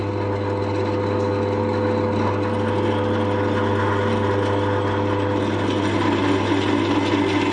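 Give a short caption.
Bench drill press running steadily with a low motor hum while its twist bit bores a hole into the housing of an old Makita electric drill, with scratchy cutting noise.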